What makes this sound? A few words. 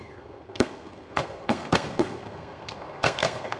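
fireworks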